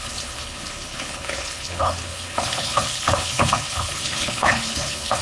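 Sliced onions sizzling in hot coconut oil in a nonstick frying pan, just added and being sautéed. A wooden spatula stirs them, scraping and knocking against the pan several times from about one and a half seconds in.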